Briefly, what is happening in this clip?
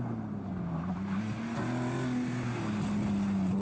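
BMW E36 engine revving hard, its pitch falling and climbing again and again as the car is flung around tight turns, with tyres squealing through the hardest stretches.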